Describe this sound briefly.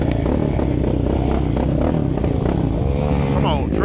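Yamaha Raptor 700R sport quad's single-cylinder engine riding a dirt trail, revving up and down under throttle with several sharp revs.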